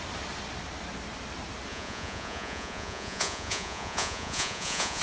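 Steady low rumble of a truck assembly plant's line. In the last two and a half seconds, a quick run of about eight sharp clicks and knocks comes from the work on the engine.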